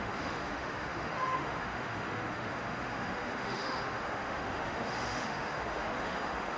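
Diesel-hauled tourist train running away into the distance: two wheel clicks over rail joints just after the start, then a steady rushing noise as it fades, with faint high chirps now and then.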